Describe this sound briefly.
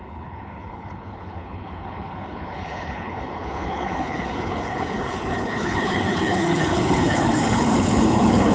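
Airbus A319 jet airliner on final approach passing low overhead.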